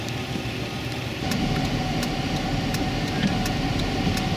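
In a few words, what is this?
road traffic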